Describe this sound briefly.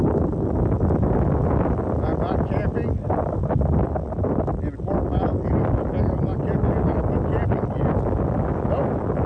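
Wind buffeting the microphone of a bicycle-mounted camera during a fast downhill ride, a loud, steady rush.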